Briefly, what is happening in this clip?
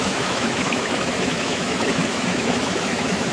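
Shallow mountain stream running over and between boulders: a steady rush of water with trickling.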